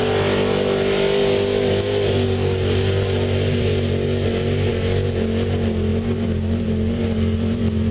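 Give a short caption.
Pickup truck engine revving up hard and held at high revs under heavy load as it drags a weight-transfer pulling sled.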